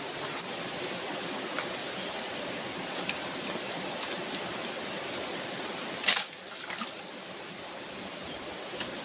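Shallow river rushing over rocks, a steady noise, with faint clicks of stones. About five and a half seconds in there is one sharp, loud knock, after which the water is a little quieter.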